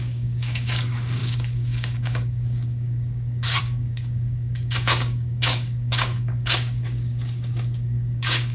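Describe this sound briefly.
Freshly sharpened, polished knife edge slicing through thin paper in a sharpness test.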